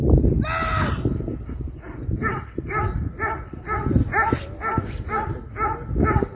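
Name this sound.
dog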